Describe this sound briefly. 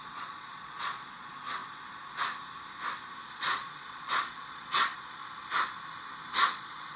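Steam sounds from an ESU LokSound V5 micro decoder in a Roco DR class 93 steam tank locomotive model, played through its small speaker.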